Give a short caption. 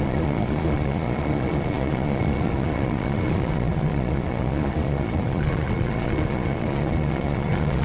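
Steady rumble of a city bus driving, heard from inside the passenger cabin. A thin high-pitched tone runs through it, and a few faint clicks or rattles come through now and then.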